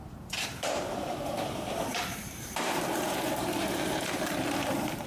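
Skateboard wheels rolling on concrete, with sharp clacks of the board: a loud one just under a second in and another near three seconds in, each followed by steady rolling.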